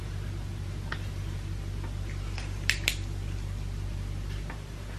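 A few light clicks and taps of the parts being handled as a replacement pistol grip is pushed onto an AR-15 lower receiver, the sharpest about three seconds in. A steady low hum runs underneath.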